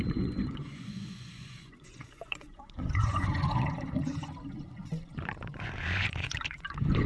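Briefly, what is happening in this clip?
Scuba diver breathing through a regulator underwater.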